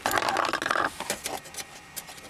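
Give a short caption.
Screwdriver working screws out of the metal bracket and plastic trim inside a 2001 Honda Civic's center dash, making scattered small clicks, ticks and light rattles.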